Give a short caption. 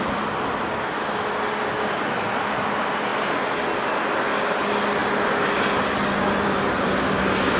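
Airliner jet engines at a distance as jets taxi and roll along the runway.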